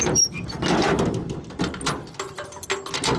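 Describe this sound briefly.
Keys jangling and clinking against a steel door as a key is worked in its lock, with repeated metal knocks and scrapes from the iron bolt latch as the door is unlocked and opened.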